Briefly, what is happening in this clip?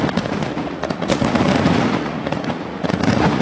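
Fireworks finale: aerial shells bursting in rapid, unbroken succession, the bangs and crackle overlapping into a continuous, relentless barrage.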